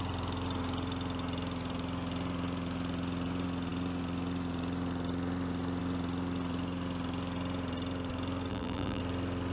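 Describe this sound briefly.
Lawn-Boy 10642C mower's Briggs & Stratton 6.75 Quantum single-cylinder four-stroke engine running steadily.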